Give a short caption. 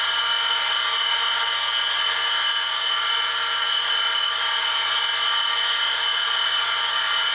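Oil film-strength friction tester running: an electric motor spins a steel part against a steel sample pressed by a lever loaded with 1 kg, the contact lubricated with 5W-30 engine oil at 100 °C. It starts abruptly and runs steadily as a loud, high-pitched metal-on-metal screech over the motor's hum.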